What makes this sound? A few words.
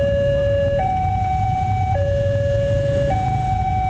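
crossing siren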